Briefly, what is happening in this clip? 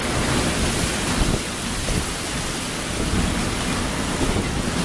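Ferry hull pushing through broken lake ice: a steady rush of water and ice with the occasional knock of a floe against the hull, and wind buffeting the microphone.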